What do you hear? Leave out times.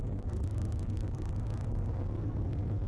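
Steady, loud low rumble of wind and surf on the nest camera's outdoor microphone.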